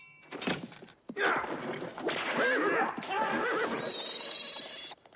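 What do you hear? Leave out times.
Horses whinnying several times, in a busy film sound mix.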